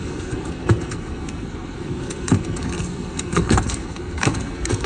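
Plastic retaining clips of a BMW F10's wood-grain dashboard trim strip snapping loose as the strip is pulled off by hand: several sharp clicks, the loudest about two and a half seconds in.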